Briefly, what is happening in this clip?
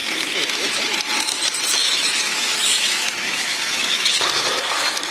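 G-gauge model train running along its garden railway track, picked up close on board: a continuous fast metallic rattle and clicking from the running gear and wheels on the rails.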